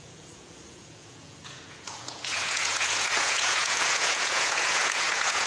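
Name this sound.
applause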